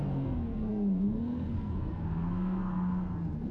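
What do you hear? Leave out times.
Toyota JZX100 Mark II's straight-six engine heard from inside the cabin, revs rising and falling over and over through the drift, with a few quick sharp rev swoops.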